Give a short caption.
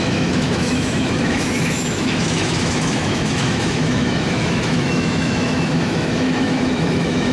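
Double-stack intermodal well cars of a CSX freight train rolling past close by: a steady rumble and clatter of steel wheels on the rails, with faint high wheel squeals coming and going.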